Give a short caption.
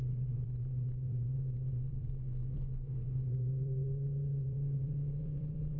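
Ford Focus RS MkII's turbocharged 2.5-litre five-cylinder engine with a Milltek exhaust, heard from inside the cabin while driving, revs rising and falling.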